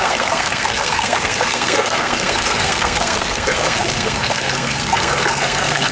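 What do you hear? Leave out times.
Small upland brook running and trickling over stones, a steady rush of water that grows gradually louder.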